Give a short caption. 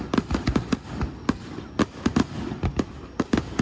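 Fireworks display: a continuous barrage of aerial shells bursting in rapid succession, dense bangs and crackling that thin out briefly a few times before picking up again.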